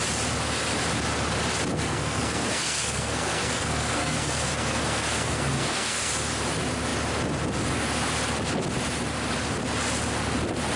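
Strong wind buffeting the microphone over the steady engine noise of a speedboat running fast across choppy water, with waves splashing.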